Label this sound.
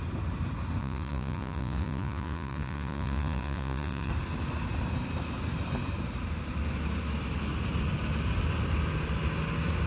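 tractor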